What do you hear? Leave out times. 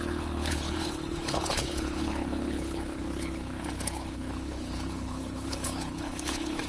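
Aveta Ranger off-road motorcycle engine running under way.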